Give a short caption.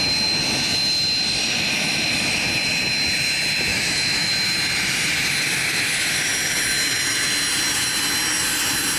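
Gulfstream G550 business jet's twin Rolls-Royce BR710 turbofan engines running: a steady rush with thin high whines.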